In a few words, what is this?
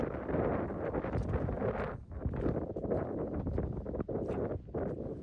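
footsteps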